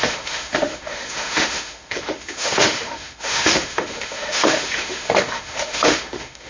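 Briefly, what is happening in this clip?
Packaged goods being handled and set into a cardboard box.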